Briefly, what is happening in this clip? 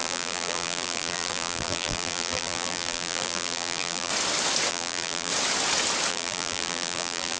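Thin waterfall spattering and dripping down a rock face, a steady rain-like patter; the fall carries a little water only because of recent rain.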